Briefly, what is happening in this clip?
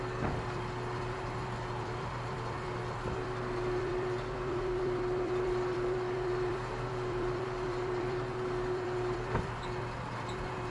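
Ursus C-392 tractor engine running steadily under load while pulling a five-furrow plough through dry ground, a constant drone broken by a few short knocks.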